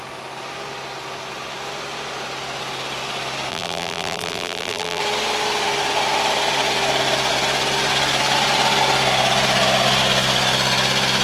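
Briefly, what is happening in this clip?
Diesel engine of a loaded Isuzu ELF dump truck working hard up a steep dirt incline.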